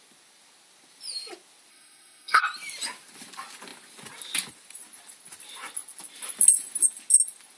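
Dog whining and yipping, with a short falling whine a little over half a second in and a sharp yelp about two seconds in, followed by a run of uneven whimpers and yips.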